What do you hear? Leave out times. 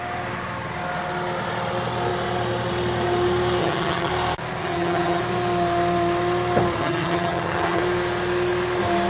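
Engine of a JCB earthmover running steadily, its pitch wavering up and down slightly as it works. The sound changes abruptly a few times.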